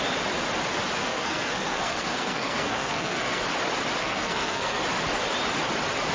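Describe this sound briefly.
Steady forest ambience: the even rushing of running water, with a constant high-pitched insect chorus over it.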